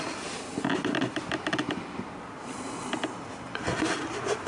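Footsteps on a wooden floor with small clicks and creaks: a cluster of quick clicks about a second in, another near the end, and a sharper thump about four seconds in.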